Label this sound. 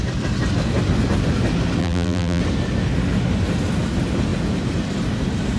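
freight train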